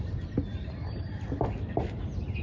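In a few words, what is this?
ambience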